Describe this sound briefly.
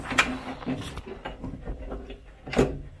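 A steel shim and bolts being worked in behind a VW T2 door bracket by hand: a few light metal clicks and knocks.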